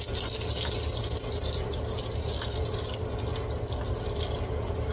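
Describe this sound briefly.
Butter and oil sizzling and crackling in a hot wok as they are stirred with a spatula, with a steady low hum underneath.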